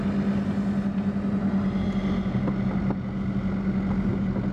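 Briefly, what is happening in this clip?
Tracked excavator's diesel engine running steadily while digging, its tone shifting now and then.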